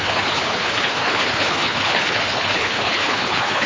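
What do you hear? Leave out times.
Steady rush of wind over a microphone mounted on the outside of a moving passenger train, mixed with the train's running noise.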